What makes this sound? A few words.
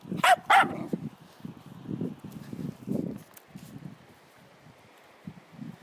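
dog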